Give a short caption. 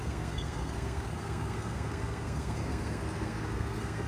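Steel cultivator blades clattering irregularly inside a rotating steel tumbling drum.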